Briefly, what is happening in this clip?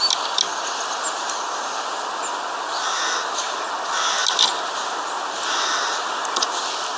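Grey-headed woodpecker's bill tapping at fat in a wire spiral feeder: scattered sharp taps, singly or in quick runs of two or three, over a faint hiss. Faint high chirps of other birds are heard now and then.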